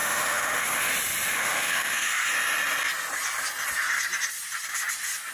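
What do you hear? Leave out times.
Compressed-air blow gun blowing dust off an old CRT television's circuit board.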